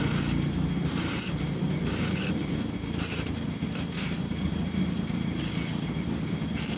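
Artline 70 permanent marker's felt tip drawn across paper in a string of short strokes, each a brief scratchy swish.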